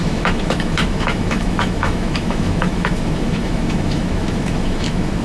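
Chopsticks clicking and tapping against a plastic bento tray while picking at food: a quick run of small sharp clicks for about three seconds, then a few scattered ones.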